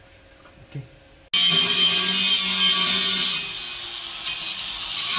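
Small handheld cut-off tool with a thin cutting disc running against the steel exhaust pipe. It starts abruptly about one and a half seconds in with a loud hiss and a steady whine, eases off briefly, then bites again near the end.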